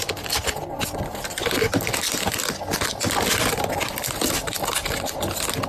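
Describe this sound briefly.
Paper cards and plastic sticker packets being handled and sorted: light taps, shuffling and crinkling of plastic wrap.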